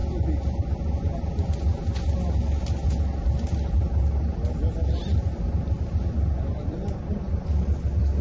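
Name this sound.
boat engine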